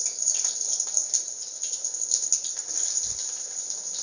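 Sliced onion going into hot mustard oil in a kadai and sizzling: a steady hiss with scattered crackles, and a brief low bump about three seconds in.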